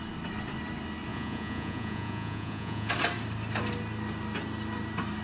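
Hitachi hydraulic excavator's diesel engine running steadily as the boom lifts and the arm swings out, with a few sharp knocks, the loudest a quick pair about three seconds in.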